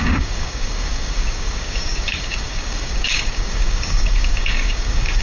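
Crimping pliers squeezing a metal crimp sleeve tight on leader wire: quiet handling with a small click, then one sharp click about three seconds in.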